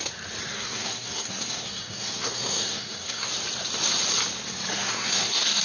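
Leaves and branches rustling and dry twigs crackling as a person pushes through dense bushes on foot, with an irregular run of small snaps that gets louder toward the end.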